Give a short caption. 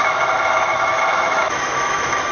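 Bridgeport milling machine drilling a flywheel with an F-size twist drill under power quill feed: a steady machine run with the drill cutting.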